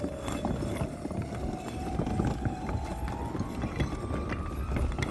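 A brick wall opening by magic: many bricks clicking and knocking as they shift and fold back, over a low rumble of grinding stone, with a thin tone that climbs in small steps throughout.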